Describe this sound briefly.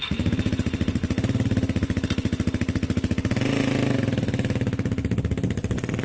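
Dirt bike engine starting: a knock.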